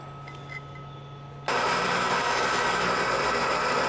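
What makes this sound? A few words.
power tool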